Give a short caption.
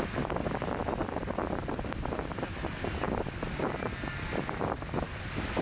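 Wind buffeting the microphone over the sound of the Mara River's water, a steady rough rumble with short crackles all through.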